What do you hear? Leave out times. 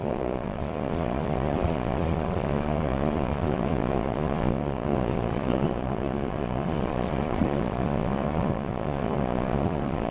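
Moscow metro 81-775/776/777 (Moskva-2020) train running between stations, heard from inside the car: steady running noise of wheels on rail, strongest at low pitch.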